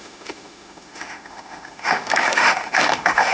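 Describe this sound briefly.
Plastic wrapping and a cardboard phone box being handled by gloved hands: crinkling and rustling in irregular bursts, with small sharp clicks and taps.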